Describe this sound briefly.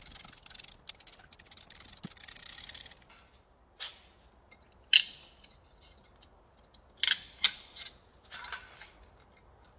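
Scattered metal clinks and knocks of hand tools working at a car's front brake caliper and its bolts.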